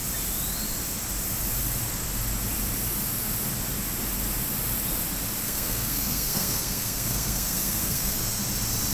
Faris Caves, Kanopolis, Kansas - Inside the Main Cave
Inside the center, main cave. A few small stones are tossed about. Some land in pools of water, some bounce off the inner walls. Air bubbles up through water early on. Birds, wind and cicadas can be faintly heard from outside. Stereo mics (Audiotalaia-Primo ECM 172), recorded via Olympus LS-10.
Geneseo, KS, USA, 3 September 2017